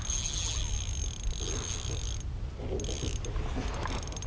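Spinning reel being cranked to retrieve a lure, the reel's gears and bail making a fine mechanical whir that stops briefly about halfway and then starts again.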